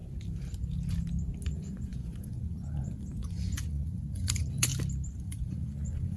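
Wind buffeting the microphone as a steady low rumble, with scattered sharp clicks and crunching rustles over it.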